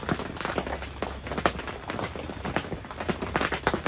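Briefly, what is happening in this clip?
Rain pattering on a tent: a dense, irregular patter of drops.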